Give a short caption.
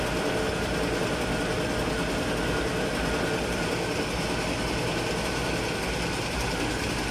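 Constant engine-room din of a ship's running diesel machinery, led by the 1000 hp Hanshin main marine diesel engine. It is a steady deep rumble with level high tones above it, unchanging throughout.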